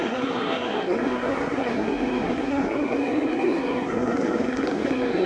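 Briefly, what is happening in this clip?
Radio-controlled model trucks and tractor driving: a steady mechanical rumble.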